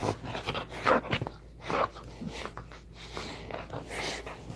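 A dog snuffling and breathing close to the microphone in short, irregular sniffs, mixed with the rustle of a hand stroking its fur.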